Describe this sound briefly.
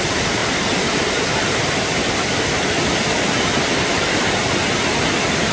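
Baspa river rushing: a steady, even roar of fast mountain water.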